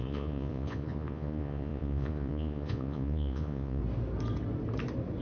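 Close-up eating sounds: wet chewing and lip smacks, with fingers squishing roti through runny yogurt kadhi, heard as many short sharp clicks and a few brief squeaks. A steady low rumble runs underneath.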